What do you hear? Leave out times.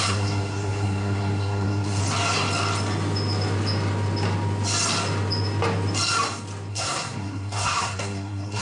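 Electric meat band saw running with a steady motor hum, its blade cutting through goat bone and meat again and again, each cut a short burst of grinding noise.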